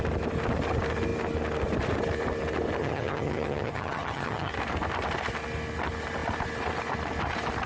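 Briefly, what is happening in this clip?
A boat's engine running steadily with a low drone.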